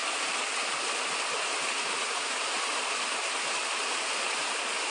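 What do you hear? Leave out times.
Small waterfall splashing down over rocks into a pool: a steady, even rush of falling water.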